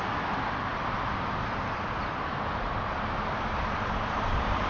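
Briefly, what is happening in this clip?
Boeing 777-200ER's GE90 turbofan engines running at taxi idle.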